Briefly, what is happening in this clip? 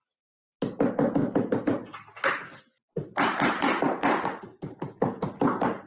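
Knife chopping raw meat on a wooden cutting board.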